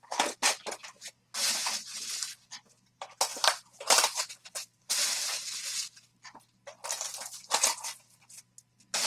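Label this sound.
card pack wrapper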